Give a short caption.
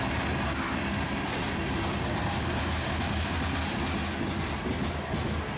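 Covered hopper cars of a freight train rolling past: a steady, loud rumble and rattle of steel wheels on the rails.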